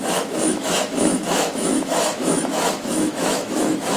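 Japanese hand saw cross-cutting the end off a hard, dense pecan mallet barrel, in steady, even strokes a few times a second.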